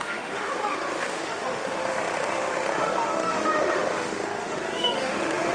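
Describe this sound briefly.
Busy street ambience: passers-by talking.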